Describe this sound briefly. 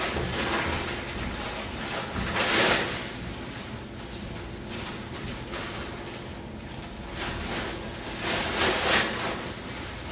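Clear plastic packaging crinkling and cleanroom coverall fabric rustling as the bagged garment is opened and shaken out, uneven throughout.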